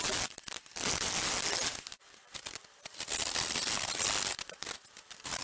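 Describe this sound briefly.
Pine timber being cut by hand with a hacksaw in a wooden miter box.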